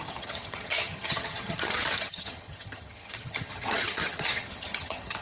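Hard plastic toys knocking and clattering: toy elephant figures being handled against a plastic toy truck, in irregular clicks and knocks, with a longer rattle about one and a half seconds in.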